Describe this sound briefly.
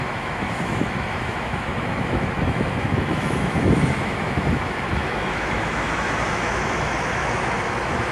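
Wind buffeting the microphone in irregular low gusts over a steady outdoor rumble of distant traffic.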